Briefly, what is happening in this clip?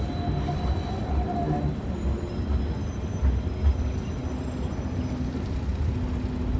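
Danhai light rail tram pulling away on its track: a steady low rumble from the moving cars.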